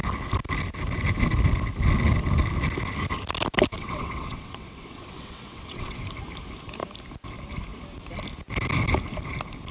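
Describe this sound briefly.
Typhoon wind buffeting the microphone over rough, breaking sea waves, muffled and fairly faint.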